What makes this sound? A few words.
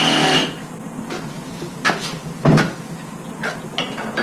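gas torch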